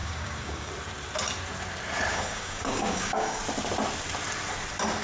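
Jaggery lumps and ghee sizzling in a metal kadai while a steel spoon stirs them, the spoon knocking and scraping against the pan about five times.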